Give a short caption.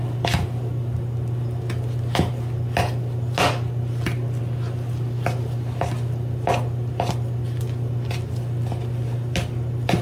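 A metal spoon knocking and scraping against the side of a mixing bowl while thick whipped topping, yogurt and cake mix are stirred together. It makes irregular light clicks, a few of them sharper, over a steady low hum.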